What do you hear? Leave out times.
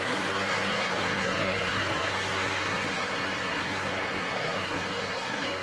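Class 142 Pacer diesel railbus idling at the platform.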